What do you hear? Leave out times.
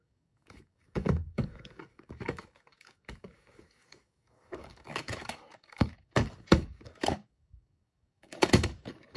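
Plastic VHS clamshell case being handled and opened, and the cassette pulled out. Three clusters of clicks and knocks.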